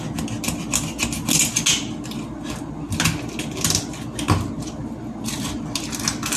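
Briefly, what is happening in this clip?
Knife working on a raw fish while it is cleaned: irregular scrapes, cuts and taps on a cutting board.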